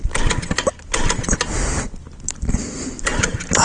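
Stalled GY6 150cc scooter engine being cranked over in short bursts without catching, a fault the owner traces to the carburetor.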